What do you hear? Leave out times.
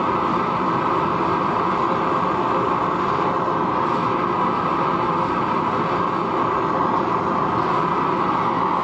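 Gas forge burner running with a steady rushing noise while a knife blade heats to critical temperature for hardening.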